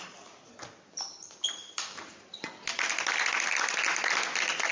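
Table tennis rally: the celluloid ball clicking off bats and table at irregular intervals, with a few short high squeaks. About three seconds in, loud clapping and applause breaks out as the point ends.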